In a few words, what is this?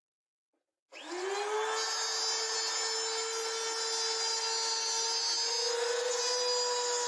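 router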